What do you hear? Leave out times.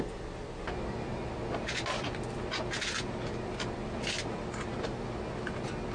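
Scattered light clicks and rattles of small hardware and a screwdriver being handled on a Lexan sheet on a workbench.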